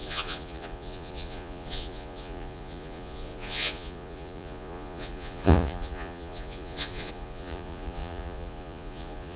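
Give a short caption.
Garlic cloves being peeled and cut by hand with a small kitchen knife: scattered light clicks and crackles of papery garlic skin.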